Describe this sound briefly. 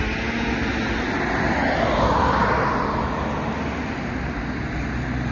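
Road traffic noise from a busy road.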